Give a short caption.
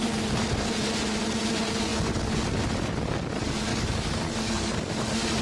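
Quadcopter's four brushless motors and 9-inch propellers humming steadily, heard through the microphone of the camera on board, with wind rushing over the microphone.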